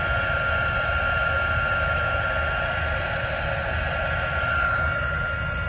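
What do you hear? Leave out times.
Electric heat gun running steadily, a fan rush with a constant high whine, blowing hot air onto heat-shrink tubing over spliced wires to seal the joints.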